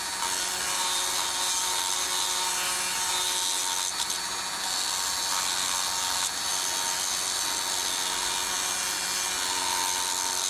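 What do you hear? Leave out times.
Handheld rotary tool with a small sanding drum running at steady high speed and sanding a wooden piece: a constant motor whine, with the sanding hiss swelling and easing as the drum is pressed on and lifted off the wood.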